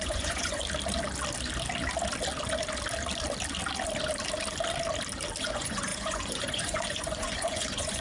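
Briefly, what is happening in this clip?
Aquarium water trickling and bubbling steadily, a continuous crackle of small splashes over a wavering mid-pitched hum.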